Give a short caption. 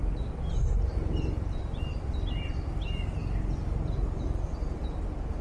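Outdoor park ambience.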